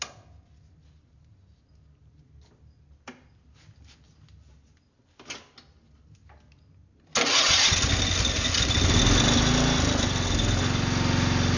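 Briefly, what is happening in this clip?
A few faint clicks and knocks.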